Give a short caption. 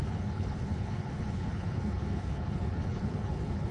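Steady low rumble inside the cabin of a Boeing 787-10 airliner in descent, from engines and airflow over the fuselage.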